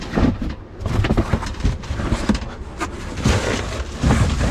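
Rummaging through trash inside a dumpster: irregular knocks and clatters, with a stretch of rustling about three and a half seconds in.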